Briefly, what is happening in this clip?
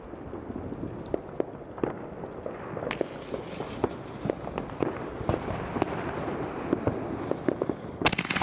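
Consumer fireworks going off: a dense run of crackling pops.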